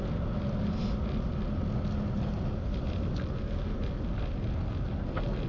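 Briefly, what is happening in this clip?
Steady wind noise buffeting the microphone of a camera on a moving bicycle, with the low rumble of the ride underneath and a few faint clicks.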